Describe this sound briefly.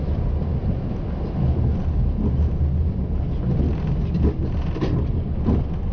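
Boeing 737-800 flight deck during taxi: a steady low rumble of its CFM56 engines at taxi power and the aircraft rolling along the taxiway.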